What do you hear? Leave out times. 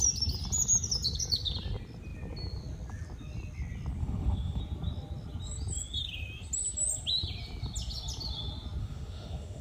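Many small birds chirping and calling at sunrise, a dawn chorus of short chirps and quick sweeping whistles, over a steady low rumble.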